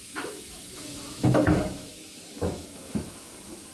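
A kitchen cupboard with a pull-out wire basket of stainless steel pots being opened and shut: a few knocks and clunks, the loudest about one and a half seconds in, over a steady hiss.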